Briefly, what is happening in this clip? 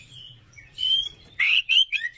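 Oriental magpie-robin singing in short bursts of varied whistles and chattering notes, some sliding upward, with brief pauses between phrases.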